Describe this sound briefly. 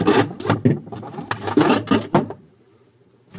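Someone rummaging through a refrigerator: irregular clinks, knocks and rustles as containers, bottles and packaging are moved about on the shelves.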